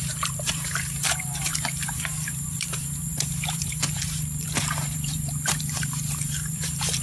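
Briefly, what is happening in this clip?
Hands working water hyacinth plants out of a shallow muddy trench of water: small sloshes and wet handling sounds, with a few sharp clicks spread through, over a steady low hum.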